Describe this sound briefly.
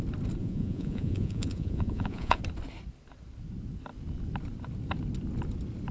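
Norco Sight Alloy full-suspension mountain bike riding fast down a dirt trail, heard from a rider-mounted action camera: a steady low rumble of tyres on dirt with frequent clicks and knocks as the bike rattles over roots and stones.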